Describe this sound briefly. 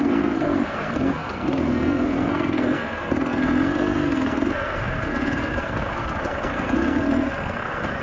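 Dirt bike engine on an enduro trail, its revs rising and falling in repeated short bursts as the rider opens and closes the throttle over rough ground.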